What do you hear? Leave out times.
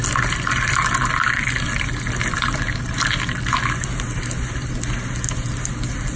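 Boiling water poured onto ice cubes in a ceramic bowl.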